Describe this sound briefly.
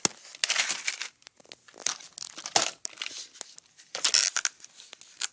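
Handling noise: clothing rustling and scraping against the phone's microphone, with many irregular sharp clicks and knocks.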